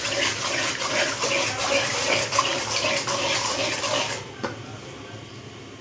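Wooden spatula stirring semolina roasting in ghee in a pan, scraping and swishing against the pan in quick strokes. The stirring stops about four and a half seconds in, with one light knock soon after.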